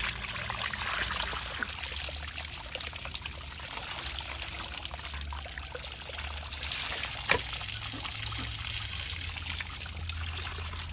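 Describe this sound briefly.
Water trickling and running steadily.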